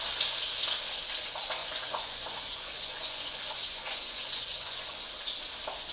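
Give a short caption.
Breaded chicken cutlets shallow-frying in hot oil in a skillet: a steady sizzle with a few faint clicks.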